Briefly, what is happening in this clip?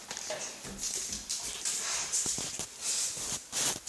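A Rhodesian Ridgeback and a Galgo playing on a tile floor: a busy run of short breathy huffs and snuffles, mixed with scattered sharp clicks.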